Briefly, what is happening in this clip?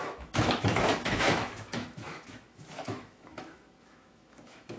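A Bernese Mountain Dog shredding a cardboard box with its teeth: after a short quiet start, bursts of ripping and crunching cardboard come and go.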